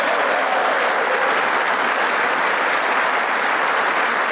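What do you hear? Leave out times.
Large audience applauding steadily, a dense even clatter of many hands that holds at one level and ends as the speaker resumes.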